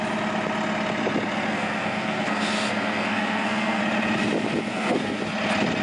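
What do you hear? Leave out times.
Diesel engine of a DAF LF55 refrigerated truck running steadily at idle.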